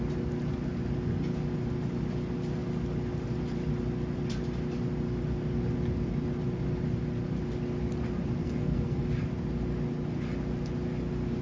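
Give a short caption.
Steady rainstorm noise with a constant low hum underneath and a few faint sharp ticks; no thunder clap stands out.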